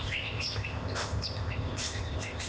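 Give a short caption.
Small birds chirping: many short, high chirps scattered irregularly, over a low steady background rumble.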